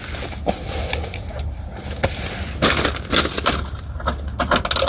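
Light metallic clicks and clinks of small bolts and hand tools being handled while removing a fog light, with a quick run of clicks just before the end.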